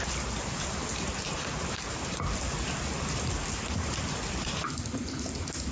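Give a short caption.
Steady rain falling, a continuous hiss of drops with scattered drips and light clicks.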